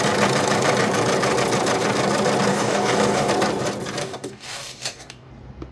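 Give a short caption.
Bingsu shaved-ice machine running, grinding frozen ice into fine snow-like flakes that fall into a cup.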